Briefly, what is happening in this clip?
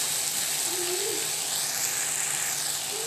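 Tomatoes, leafy greens and green chillies frying in a hot cast-iron kadai: a steady sizzling hiss.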